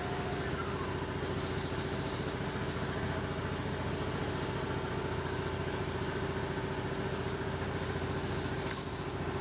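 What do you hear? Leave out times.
Steady hum and hiss of a Tormach PCNC 1100 CNC mill running.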